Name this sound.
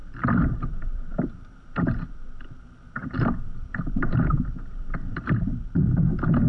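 water lapping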